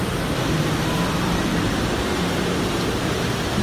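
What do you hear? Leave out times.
Steady hiss of water splashing in an indoor fountain's basin, heard over the hum of a large arcade hall.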